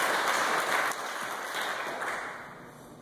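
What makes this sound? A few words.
applause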